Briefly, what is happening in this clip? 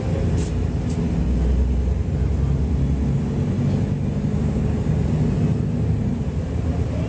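Mercedes-Benz O-500U city bus diesel engine running, a steady low drone whose pitch shifts a little as the bus drives.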